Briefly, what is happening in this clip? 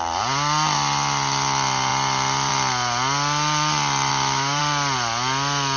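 Chainsaw cutting through a charred log, its engine note repeatedly dropping under load and rising again.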